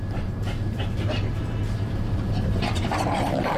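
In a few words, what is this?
dog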